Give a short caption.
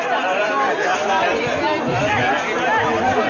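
Crowd chatter at a football pitch: many voices talking and calling out over one another, none clear.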